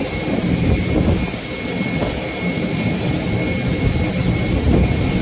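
A flydubai Boeing 737's jet engines running as the airliner taxis through deep floodwater: a steady high whine over a rushing noise. It cuts off suddenly near the end.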